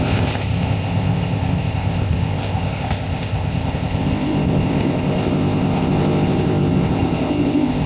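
An engine runs steadily, and from about halfway in its pitch rises and then falls again over about four seconds, like an engine revved up and let back down.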